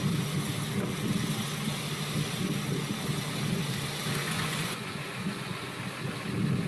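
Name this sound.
engine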